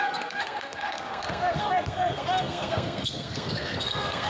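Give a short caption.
Live game sound in a gymnasium: a basketball dribbling and bouncing on the hardwood floor amid the shouts and chatter of players, coaches and spectators.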